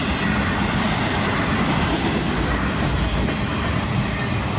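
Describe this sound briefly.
Florida East Coast intermodal freight cars rolling past, a steady rumble with wheels clicking on the rails and a faint, wavering wheel squeal.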